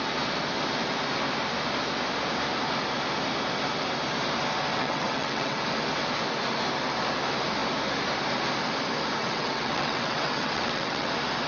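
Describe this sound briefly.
Steady engine and propeller drone mixed with rushing airflow, heard inside the cabin of a Tecnam P92 ultralight in level flight.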